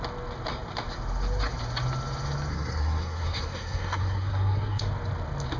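Scattered light clicks and taps of hard plastic as hands work at the motorcycle's instrument cluster housing, trying to free it from its plastic locking tabs.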